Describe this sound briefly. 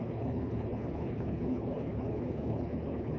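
Steady low drone of a large ship's machinery, a hum with several steady tones, with a few faint clicks.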